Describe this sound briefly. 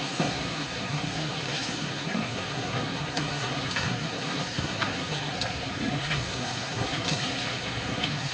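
Miele PT 5136 tumble dryer running in its drying phase: a steady hum from the motor and drum, with irregular light clicks and knocks as the load tumbles.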